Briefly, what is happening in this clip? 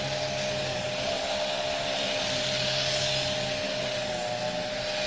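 Steady outdoor background noise.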